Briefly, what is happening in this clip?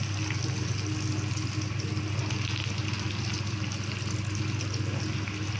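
Breadcrumbed potato-and-cheese balls shallow-frying in hot oil in a kadhai: a steady sizzling, crackling hiss with a few sharper pops.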